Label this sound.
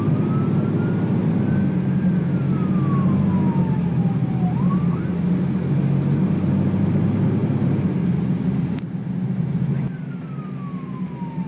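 fire engine siren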